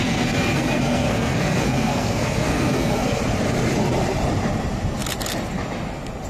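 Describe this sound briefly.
Stadler FLIRT (PKP Intercity ED160) electric multiple unit passing along the platform track.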